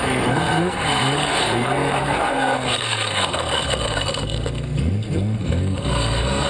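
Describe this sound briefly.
A BMW E30 325's straight-six engine revving up and down repeatedly while the tyres squeal in a drift.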